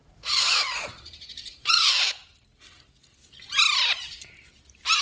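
Alexandrine parakeet chicks begging for food while being hand-fed: four harsh squawks, about one every second and a half.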